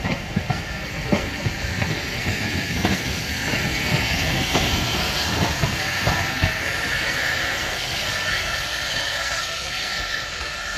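Passenger carriages clicking over the rail joints as they pass, the clicks coming irregularly through the first half. A blue tank steam locomotive then passes with a steady steam hiss.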